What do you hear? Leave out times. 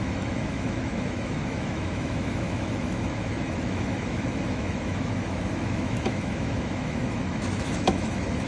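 Steady low rumbling kitchen noise while noodles cook in a steaming stainless pan on the stove.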